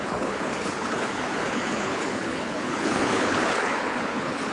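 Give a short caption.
Steady rushing noise of ice hockey play in a rink, with skate blades scraping across the ice.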